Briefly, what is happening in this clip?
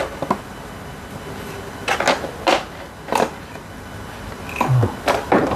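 A cardboard box being handled and set down on a desk.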